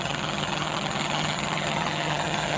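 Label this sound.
drone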